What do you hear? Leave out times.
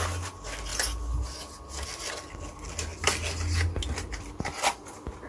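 Sharp clicks and light scraping from a snap-off utility knife being handled as its worn-out blade tip is renewed.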